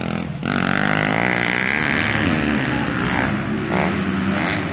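Motocross bike engines revving hard as riders race past, pitch rising and falling with the throttle; it gets loud suddenly about half a second in.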